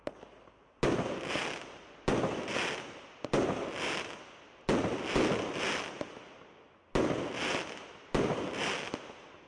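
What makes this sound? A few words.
fireworks cake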